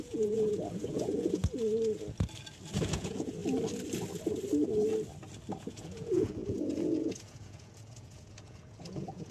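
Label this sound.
pigeon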